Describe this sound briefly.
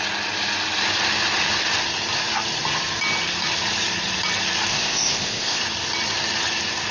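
Boiled meat frying in a pan: a steady sizzle, with a few light knocks from the utensil stirring it.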